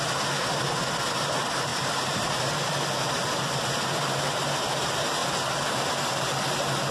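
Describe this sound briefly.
Small creek waterfall pouring between boulders into a pool: a steady rush and splash of water.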